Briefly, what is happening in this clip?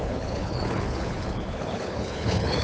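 Audi e-tron electric SUV driving up a snow-covered slope.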